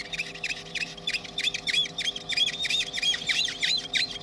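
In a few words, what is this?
sponge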